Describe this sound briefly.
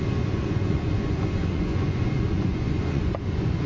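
Steady in-cabin noise of a Boeing 777 on descent: turbofan engine and airflow noise heard from a window seat beside the engine. Faint steady whining tones sit on top.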